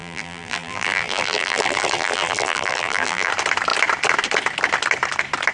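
A small seated audience applauding. The clapping starts about half a second in, quickly becomes dense and thins out near the end.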